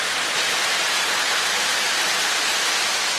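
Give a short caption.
O-gauge model freight train rolling past on three-rail track: a steady rushing clatter of metal wheels on the rails.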